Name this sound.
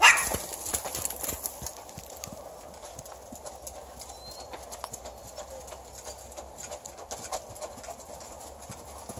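horse hooves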